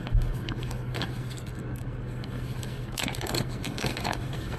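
Thin plastic zip bags holding coiled cables crinkle and rustle as they are handled and one is pulled open, with a crackly burst about three seconds in. A dull thump comes just after the start, over a steady low hum.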